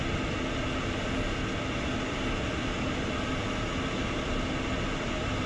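Steady cockpit noise of an Embraer Phenom 300E's twin turbofans idling on the ground, an even rush with a faint steady hum under it.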